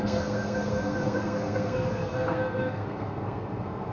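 MTR M-Train door-closing sequence: a steady warning tone sounds while the doors slide shut. The doors meet with a knock about two and a half seconds in, and the tone stops just after.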